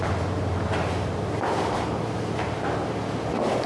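Soft footfalls of a person doing walking lunges with a sandbag on rubber gym flooring: a few muffled thuds, the clearest about one and a half seconds in and again near the end, over a faint steady hum.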